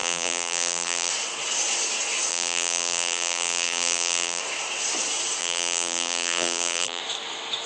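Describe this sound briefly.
A steady background hiss, with a few light knocks and scrapes as chopped mushrooms and onion are scraped off a plastic cutting board into a slow-cooker crock.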